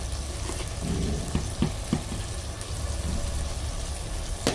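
Steady hiss of a lit gas stove burner with a low hum under it, and a few light taps of a plastic spoon against a clay cooking pot as salt is spooned in, the sharpest near the end.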